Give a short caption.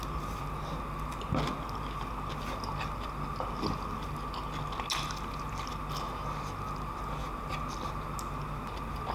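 Chewing and crunching of crispy deep-fried pork knuckle skin, with scattered sharp cracks at irregular moments over a steady background hum.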